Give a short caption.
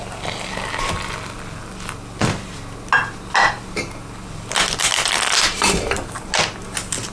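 A deck of UNO cards being shuffled: a few separate snaps and taps.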